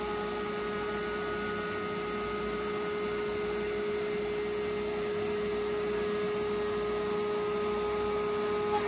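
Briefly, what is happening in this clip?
DMS CNC router's spindle running and milling white foam: a steady whine over the hiss of the cut.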